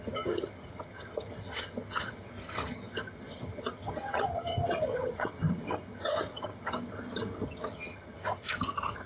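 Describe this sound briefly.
Close-miked eating sounds of a person chewing rice and fried chicken: wet chewing, lip smacks and small clicks.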